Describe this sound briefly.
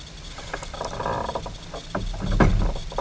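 A hooked bass being landed beside a kayak.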